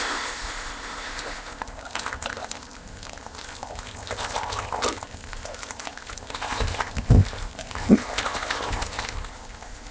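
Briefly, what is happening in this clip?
River current rushing around an angler wading far from the bank, with a faint steady hum and a few dull knocks.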